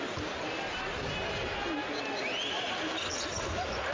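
Basketball dribbled on a hardwood court before a free throw, a few low thuds over the steady murmur and chatter of an arena crowd.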